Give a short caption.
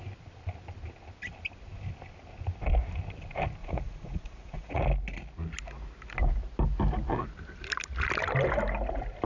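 Underwater sound picked up by a speargun-mounted camera during a freedive: water moving past the housing, with scattered sharp clicks and knocks from the gear.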